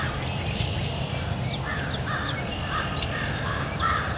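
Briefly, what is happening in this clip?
Outdoor birds calling.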